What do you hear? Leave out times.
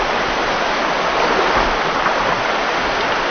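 River current flowing and rippling: a steady, even rush of water.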